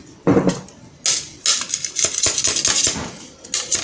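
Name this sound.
knife scraping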